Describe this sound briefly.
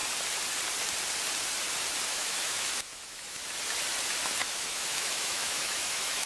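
Steady rain falling on foliage, a dense hiss with scattered sharp ticks of single drops.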